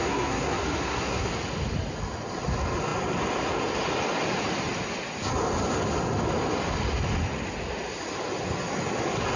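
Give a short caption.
Ocean surf.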